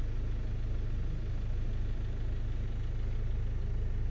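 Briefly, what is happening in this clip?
Low, steady rumble of a car heard from inside its cabin.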